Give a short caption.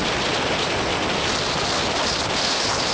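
Strong wind buffeting the microphone in a steady rush, over the wash of breaking surf.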